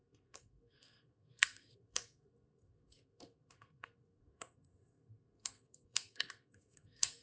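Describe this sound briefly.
Plastic Lego bricks clicking and rattling in quick, irregular clicks as they are handled and pressed together on a desktop.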